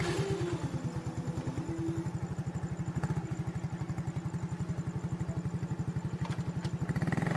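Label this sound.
motorcycle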